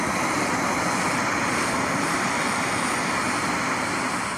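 Gas burner of an Etekcity canister camp stove burning with a steady, loud hiss, quieter near the end.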